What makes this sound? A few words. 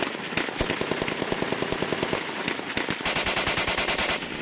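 machine gun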